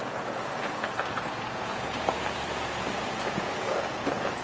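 Steady outdoor background noise with a low hum under it and a few faint ticks.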